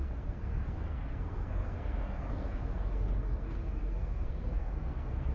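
City street ambience: a steady low rumble of traffic with general street noise, no single sound standing out.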